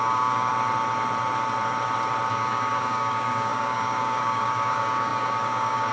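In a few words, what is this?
milling machine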